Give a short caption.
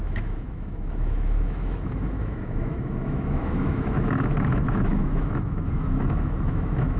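Car engine and tyre noise heard from inside the cabin while driving, rising and falling with speed.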